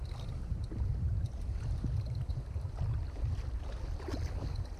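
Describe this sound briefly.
Wind buffeting the microphone in a low, steady rumble, with small waves lapping and splashing against a kayak's hull.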